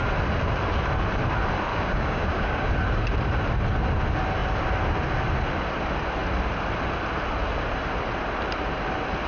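Wind buffeting the microphone with a gusty low rumble, easing after the first half, over the faint steady hum of a KiHa 40 series 1700 diesel railcar as it approaches.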